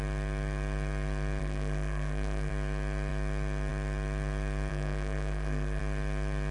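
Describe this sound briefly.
Loud, steady electrical mains hum: a buzz with many overtones that does not change at all. No voice comes through, even though a lecture is going on, which points to a faulty audio feed that is recording hum in place of the microphone.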